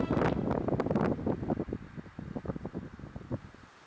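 Wind buffeting the microphone: a gusty low rumble with irregular bumps that dies away over the few seconds.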